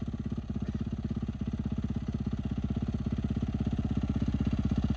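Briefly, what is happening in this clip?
Dirt bike engine idling with an even pulse, slowly getting louder.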